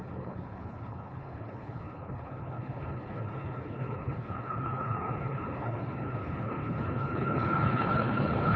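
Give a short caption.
Boeing 737 MAX's CFM LEAP-1B turbofan engines at takeoff power on the takeoff roll and climb-out: a jet rumble with a high fan whine that grows steadily louder as the airliner approaches.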